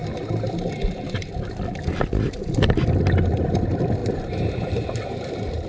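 Muffled underwater noise picked up through a dive camera's housing: a steady low rumble of moving water with scattered clicks and crackles.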